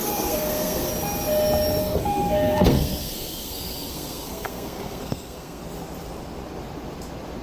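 Train door-closing chime, three two-tone pings, then the sliding doors of a Tokyo Metro 16000 series car shut with a thud about two and a half seconds in, followed by a low steady rumble.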